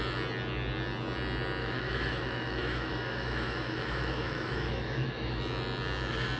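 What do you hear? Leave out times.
Electric finishing trimmer buzzing steadily as it is pushed upward through the hair of a fade.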